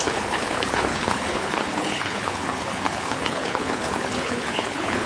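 Steady rain pattering on wet pavement: an even hiss full of small, quick drop ticks.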